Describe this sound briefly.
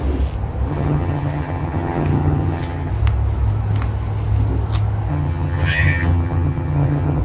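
Domestic cat purring while its belly is rubbed: a steady low rumble.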